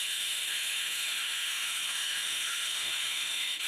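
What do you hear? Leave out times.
Makita XAG12 36-volt (2×18V) cordless 7-inch angle grinder running under load, its disc grinding into concrete with a steady, loud, high-pitched grinding hiss.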